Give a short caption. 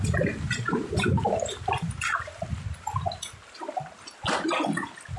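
Feet wading and splashing through a shallow stream, and a small hand net scooping through the water, sloshing and gurgling irregularly.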